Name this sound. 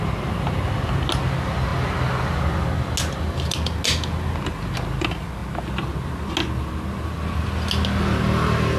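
desoldering pump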